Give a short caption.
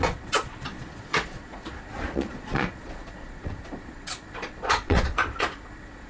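Cupboard doors and household items knocking and clicking as they are handled in a small room. About a dozen sharp knocks come at uneven intervals.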